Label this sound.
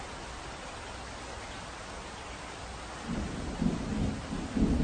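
rain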